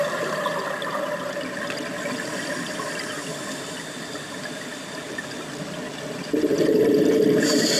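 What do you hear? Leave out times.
Scuba diver breathing through a regulator underwater.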